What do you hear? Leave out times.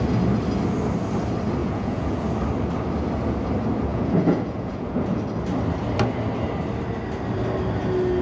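Toei 5500-series subway train running through a tunnel with a steady low rumble.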